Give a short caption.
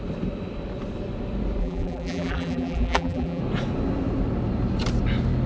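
Car driving slowly, heard from inside the cabin as a low steady rumble.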